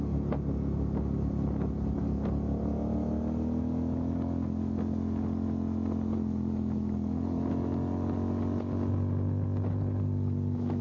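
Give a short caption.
Motorcycle engine running at cruising speed under a rider, with road and wind noise.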